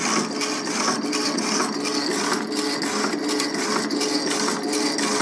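Old Craftsman reciprocating power hacksaw running under its Emerson electric motor, the blade stroking back and forth through steel stock with a steady hum and a regular repeating rhythm. The blade needs replacing.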